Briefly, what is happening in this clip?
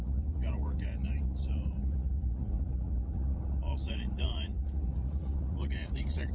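Steady low rumble of a car's road and engine noise heard inside the cabin, with a few short bits of a man's voice.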